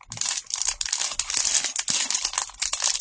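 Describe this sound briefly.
Cardboard door of a LEGO advent calendar being pressed and pried open.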